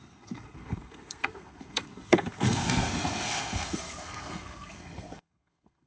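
A scuba diver going over the side of a small boat into the water. A few knocks of feet and gear on the boat, then a sharp hit about two seconds in, followed by a big splash and churning water that slowly fades. The sound cuts off abruptly about a second before the end.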